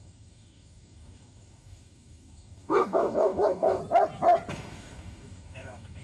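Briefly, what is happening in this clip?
A young boxer barking in volleys of several quick barks.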